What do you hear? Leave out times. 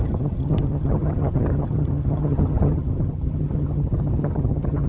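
Wind buffeting the microphone of a camera carried on a moving bicycle: a loud, low, fluttering rumble, with a few faint ticks.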